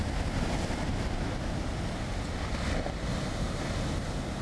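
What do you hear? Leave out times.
Ocean surf breaking over shoreline rocks and washing back, a continuous rushing of water that swells and eases, with wind buffeting the microphone.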